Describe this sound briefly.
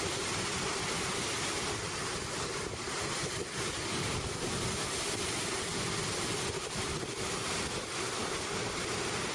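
Storm waves on Lake Superior breaking and churning in heavy surf, with strong gusting wind blowing on the microphone.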